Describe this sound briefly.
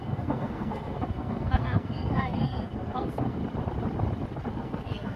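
Engine and road noise of a vehicle driving steadily along a concrete road, with wind buffeting the microphone.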